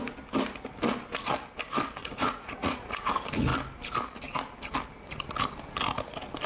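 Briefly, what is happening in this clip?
Close-up crunching and chewing of chunks of frosty white ice.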